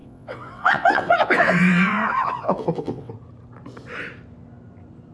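Laughter bursting out about half a second in and lasting about two seconds, rising to a high wavering squeal in the middle, then dying down to a short breathy snicker.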